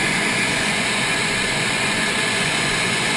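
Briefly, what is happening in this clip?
Steady cockpit noise of a MiG-29UB in flight: its twin RD-33 turbofan engines and the rush of air over the canopy, heard from inside the cockpit.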